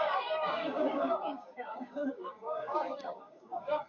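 People talking: continuous chatter of voices.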